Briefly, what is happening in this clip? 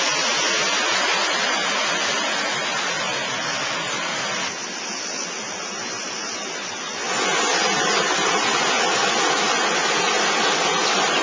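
Steady rush of flowing water.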